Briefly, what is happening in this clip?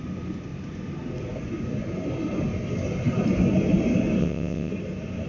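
Airbus airliner cabin noise at a window seat beside the wing-mounted jet engine during the descent to land.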